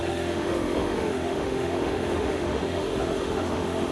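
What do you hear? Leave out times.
ATV engine running while under way.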